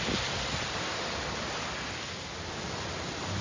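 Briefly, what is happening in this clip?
Heavy rain with cars driving through deep floodwater, their tyres throwing up spray in whooshing swells.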